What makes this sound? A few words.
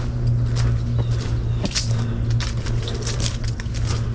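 footsteps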